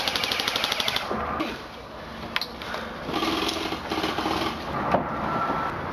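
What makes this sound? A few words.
airsoft gun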